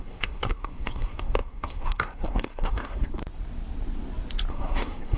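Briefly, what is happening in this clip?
Close-miked eating of ice pops and candy: loud, dense biting and chewing, with many sharp clicks.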